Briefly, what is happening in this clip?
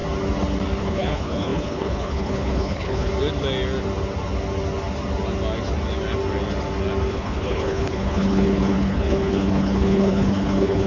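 Walk-in freezer evaporator fans running: a loud, steady drone with a low humming tone that pulses in a regular beat.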